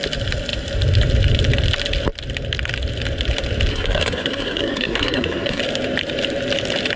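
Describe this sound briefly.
Underwater sound from a camera held below the surface: a constant dense crackle of tiny clicks over a steady hum.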